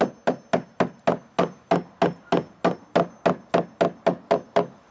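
Hammer tapping a wooden deck border board down into its half-lap corner joint: a fast, even run of sharp knocks, about three a second, that stops just before the end.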